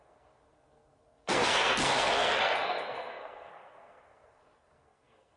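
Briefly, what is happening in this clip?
Daniel Defense DDM4v11 AR-15 rifle with a 16-inch barrel firing .223 Remington rounds slowly, one at a time.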